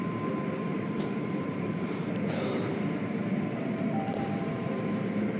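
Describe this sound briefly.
Automatic tunnel car wash heard from inside the car: a steady rush of water spray and cloth brushes sweeping over the body and windows, with a few sharp knocks.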